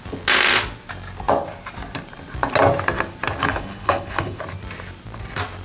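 Black plastic air filter cover being pried and pulled off a lawn edger's small engine: a run of plastic clicks and light knocks, with louder clatters about half a second in and about two and a half seconds in.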